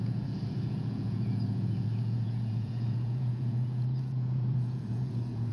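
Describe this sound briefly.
Road traffic.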